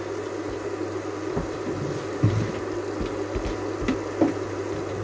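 Sesame-coated buchi (glutinous rice balls) deep-frying in hot oil: a steady sizzle with a few sharp pops.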